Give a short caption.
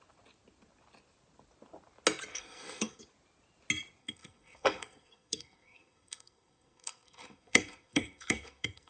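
Close-miked chewing and wet mouth sounds of someone eating soft food (meatloaf, boiled baby potatoes and coleslaw), with soft scattered clicks.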